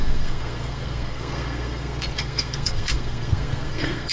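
Hands refitting two cylindrical batteries into a squonk box mod's battery bay and handling its back cover: a scattering of small sharp clicks and taps, bunched near the end, over a steady low hum.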